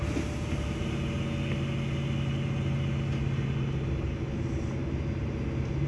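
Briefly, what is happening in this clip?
Electric commuter train standing with its equipment humming steadily.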